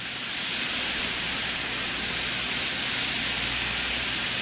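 A steady hiss of noise with no distinct events, growing a little louder about half a second in.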